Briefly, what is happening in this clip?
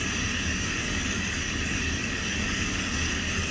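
Steady driving noise of a car at road speed: tyre and wind noise with a steady whine on top.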